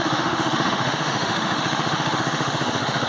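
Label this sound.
riding mower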